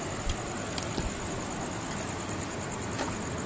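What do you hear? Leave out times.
Night insects chirring steadily and high over a soft background hiss.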